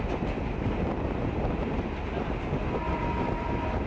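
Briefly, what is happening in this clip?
A train running steadily across a steel truss bridge, heard through an open carriage doorway: a constant loud rumble and rattle of wheels on rail. A steady high tone comes and goes a few times.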